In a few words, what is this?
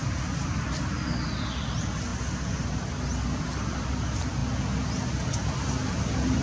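background noise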